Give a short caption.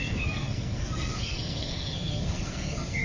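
Outdoor ambience of small birds chirping on and off.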